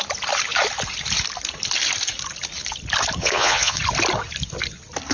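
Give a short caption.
Live fish, mostly snakeheads, wriggling and flopping in shallow water in a plastic bucket: irregular wet splashes and trickles.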